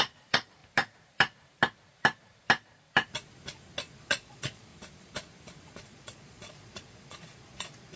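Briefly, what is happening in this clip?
Hard knocks of a flagstone floor being bedded.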